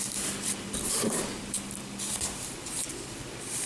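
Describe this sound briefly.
Kinetic sand being scooped and packed by hand into a small plastic castle-tower mould: irregular scrapes, rustles and light knocks of plastic and sand.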